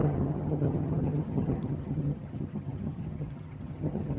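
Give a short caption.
Steady rain.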